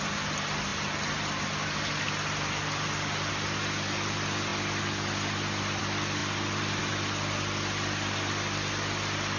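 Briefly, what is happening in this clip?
Water from a floor-standing glass-panel waterfall fountain sheeting down the glass and falling into its pebble-filled reservoir: a steady, even rush of running water. A steady low hum runs underneath.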